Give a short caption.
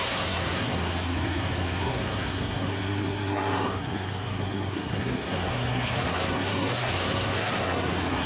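Caterpillar 330D hydraulic excavator's diesel engine running steadily under load as its demolition jaw tears into a brick house, with crashes and clatter of breaking, falling masonry and debris several times.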